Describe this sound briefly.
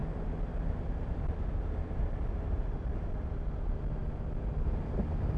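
Yamaha Tracer 9 GT's three-cylinder engine running at a steady cruise, heard under steady wind rush on the riding microphone.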